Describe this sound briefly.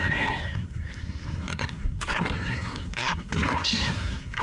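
Water splashing and slapping at the side of a small aluminium boat as a hooked stingray is brought up to the surface beside it, with irregular sharp knocks and splashes over a steady low rumble of wind and water.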